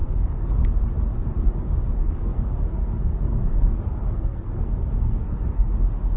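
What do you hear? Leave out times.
A car's tyre and engine noise heard from inside the cabin while driving at steady road speed: a continuous low rumble.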